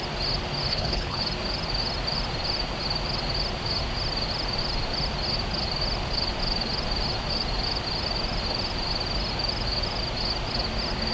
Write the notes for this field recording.
Metabolic Studio Sonic Division Archives: Recording of crickets taken at night on bank of Owens River. Recorded on Zoom H4N